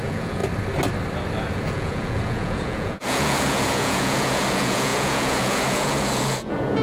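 Turboprop airliner engines running on the ground, heard as a steady hum with a sharp click about half a second in. Then a louder, steady rushing engine noise starts abruptly and cuts off shortly before the end.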